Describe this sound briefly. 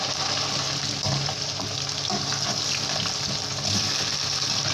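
Taro cubes sizzling as they fry lightly in shallow oil, being stirred and turned with a wire skimmer. The skimmer clicks sharply against the metal pan a few times over the steady sizzle.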